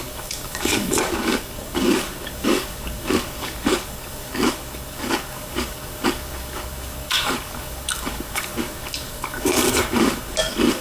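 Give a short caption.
Chewing and crunching of Oreo O's cereal in milk.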